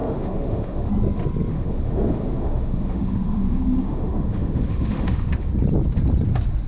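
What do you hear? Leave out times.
Heavy wind noise buffeting the microphone aboard a trolling motorboat, a steady low rush that covers the boat's own sounds.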